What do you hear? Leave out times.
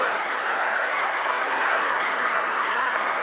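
Crowd applauding.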